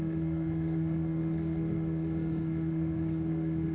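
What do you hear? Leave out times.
Light aircraft's engine and propeller droning steadily in level flight, heard inside the cabin: an unchanging low hum with a strong higher overtone.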